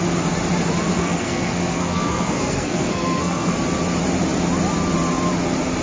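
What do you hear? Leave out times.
Surf breaking and washing onto the beach, with the steady low hum of motorboat engines running out on the water.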